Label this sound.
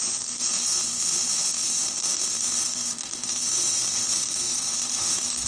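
welder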